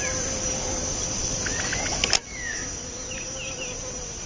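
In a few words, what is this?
insects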